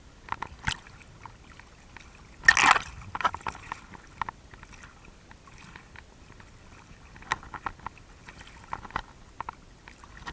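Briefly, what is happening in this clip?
Small waves slapping and splashing against a waterproof camera housing bobbing at the water's surface, in scattered short bursts with quiet gaps between.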